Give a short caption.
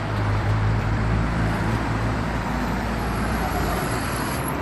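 Urban street traffic: a steady wash of passing vehicles.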